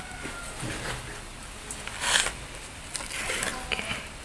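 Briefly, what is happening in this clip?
A hand scraping and pushing through dry wood ash in a hearth, burying green mangoes to roast in the hot ash: a series of short rustling, scuffing strokes.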